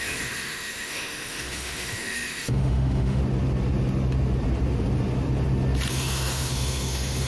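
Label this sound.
power tool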